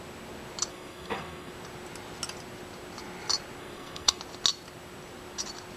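Light metallic clicks and taps from a Tecumseh snowblower carburetor's float and its small hinge rod being handled and fitted into place. About seven small clicks come at irregular moments over a faint steady hum.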